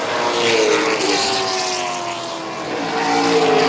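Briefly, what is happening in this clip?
Pack of late model stock cars racing past at full throttle, several V8 engines sounding together with their pitch sliding up and down.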